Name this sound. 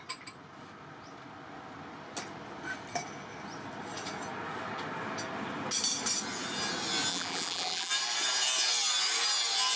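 hammer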